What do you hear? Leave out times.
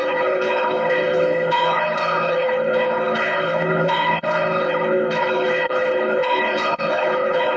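Three swinging bronze church bells, tuned to D-sharp, A-sharp and B, ringing together in full swing: a steady, loud stream of overlapping clapper strikes.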